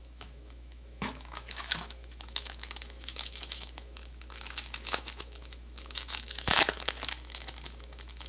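A Digimon Card Game booster pack's shiny wrapper crinkling in the hands and being torn open: a long run of irregular crackles, the loudest a little before seven seconds in.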